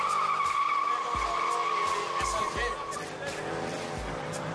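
Rear tyres of a Mercedes-Benz SLK squealing as it launches with wheelspin: a steady high screech that fades out about three seconds in, with the engine revving underneath.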